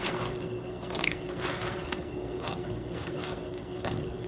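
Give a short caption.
Fried moong dal bhallas dropped one at a time into a steel bowl of warm water.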